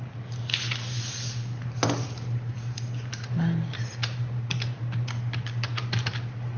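Keys of a plastic desk calculator tapped with a pen tip, a quick run of small clicks about three and a half seconds in, entering a subtraction. Before that, a brief scratchy rustle and one sharper click, over a steady low hum.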